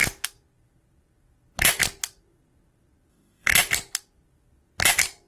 Taurus G2c Dry Trigger Pull
Dry firing my 9mm Taurus G2c. Multi-Purpose. Recorded indoors using a Blue-Yeti microphone. Cleaned in Audacity.
military, foley, dry, shooter, snap, trigger, dry-fire, Taurus, gun, glock, 9mm, pull, police, switch, out-of-ammo, reload, pistol